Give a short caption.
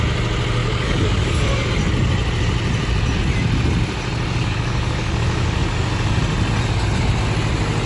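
Diesel tractor engines running steadily.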